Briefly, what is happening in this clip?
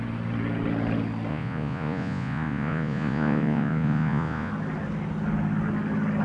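P-51D Mustang's Packard-built Merlin V12 engine as the plane flies past.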